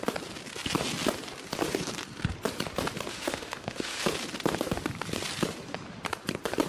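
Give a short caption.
Klasek Best Price 200-shot 30 mm fireworks cake firing continuously.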